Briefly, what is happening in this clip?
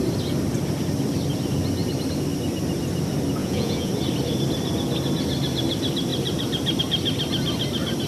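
Steady low outdoor rumble with birds calling over it.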